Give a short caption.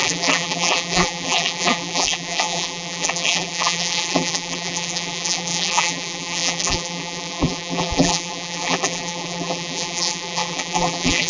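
A rubber-gloved hand squeezing and kneading chunky green slime in a plastic tub, making irregular wet squelches and crackles.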